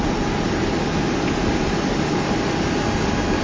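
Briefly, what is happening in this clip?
Steady flight-deck noise in a Boeing 737 taxiing at idle: engine and air-conditioning rumble with a faint steady whine over it.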